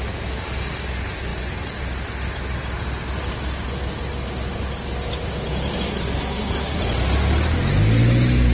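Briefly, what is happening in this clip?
A Stadler FLIRT electric multiple unit passing over the level crossing.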